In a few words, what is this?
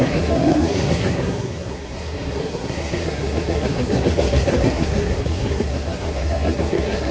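freight train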